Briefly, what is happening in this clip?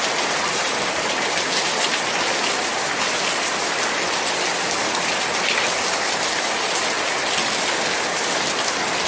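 Soft, steady rain falling, an even hiss with a few faint drop ticks scattered through it.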